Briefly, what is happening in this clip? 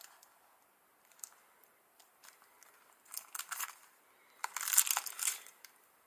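Thin clear plastic food tray and its film lid crackling and crinkling in short irregular bursts as it is torn open and braised chicken gizzards are tipped out into an aluminium saucepan.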